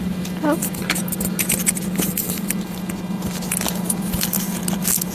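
Rustling and scattered clicks of a clip-on lapel microphone being handled and attached to clothing, over a steady low electrical hum.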